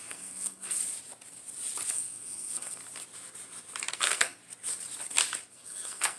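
Paper pages of a handmade journal rustling as they are turned and handled, with a few sharper page flaps in the second half.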